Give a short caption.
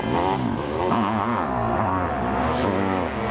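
Sidecarcross racing outfits' motorcycle engines revving and easing off as they race past, the pitch wobbling quickly up and down with the throttle. Several engines overlap, one rising and falling over another.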